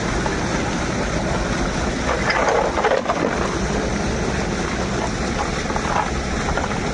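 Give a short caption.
Shallow stream water running steadily, with wind rumbling on the microphone. Several times, a plastic toy truck splashes and tumbles in the water.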